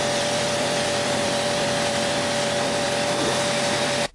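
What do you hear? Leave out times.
Pressure washer running and spraying its jet onto a mat, a steady hiss over a motor hum.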